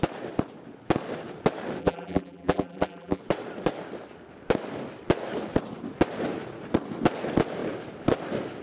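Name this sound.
firework cake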